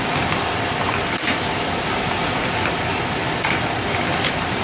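Wooden clothespins clicking as they are clipped onto the wire rings of a wreath frame: a handful of light, irregular clicks, the sharpest about one and a half seconds in.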